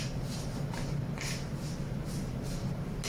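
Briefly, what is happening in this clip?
Sticky cold porcelain clay of rice flour and white glue being kneaded by hand on a stainless steel table while extra flour is worked in: irregular soft squelches and slaps of the dough pulling off the metal.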